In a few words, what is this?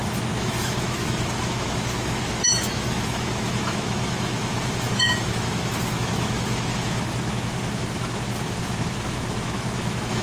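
wheel hub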